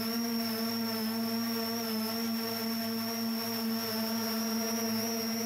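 Volocopter VC200's eighteen electric rotors hovering, a steady hum with a high whine over it.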